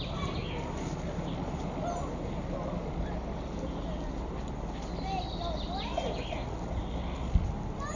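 Chinook tandem-rotor helicopter flying at a distance, its rotors making a steady low beat, with birds chirping over it.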